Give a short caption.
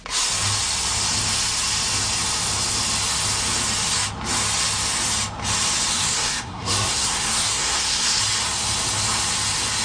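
CO2 laser cutting machine at work cutting a pattern in 4 mm wood: a steady, loud hiss broken by many short gaps.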